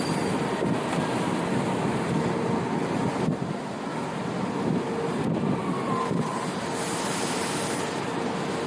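São Paulo Metro Line 1 train pulling out of the station: a steady rumble of wheels and traction motors, with a few sharp knocks as the cars roll past and a brief hiss about seven seconds in.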